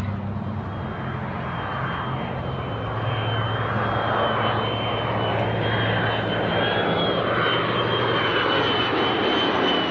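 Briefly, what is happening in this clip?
Formation of an A-10C, a P-51 Mustang and an F-35A flying past overhead: a loud, steady jet roar with a low hum under it. A high whine holds.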